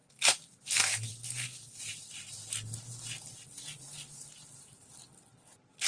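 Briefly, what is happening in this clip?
Dried, starch-coated soap shavings and curls being crushed and crumbled between the hands: a run of irregular dry crunches and crackles.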